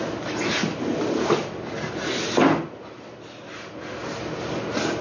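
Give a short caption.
Cardboard shipping box being opened and unpacked by hand: flaps and packing rustling and scraping, with scattered sharp knocks and taps.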